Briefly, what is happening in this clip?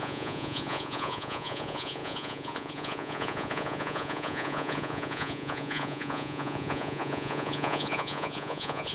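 A 220LC crawler excavator's diesel engine running steadily, with the continuous clatter of its steel track links as it crawls over a rubber speed bump. The engine tone shifts abruptly a few times.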